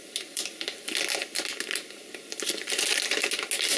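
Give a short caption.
Plastic packaging crinkling and rustling, with light clicks and taps, as the camera and its bagged accessories are handled.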